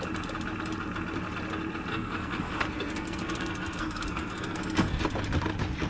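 A 40 hp outboard motor idling with a steady hum, growing louder and rougher in the low end from about four and a half seconds in.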